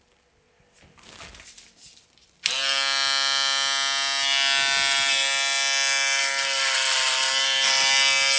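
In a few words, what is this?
electric shaver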